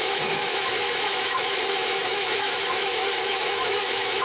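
Electric bowl-lift stand mixer running steadily on low speed, a constant motor hum as it beats dry flour-and-cocoa mix into whipped eggs.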